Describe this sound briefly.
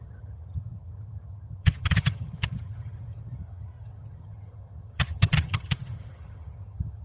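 Fireworks display: volleys of white comets fired in fans, each volley a quick cluster of several sharp bangs.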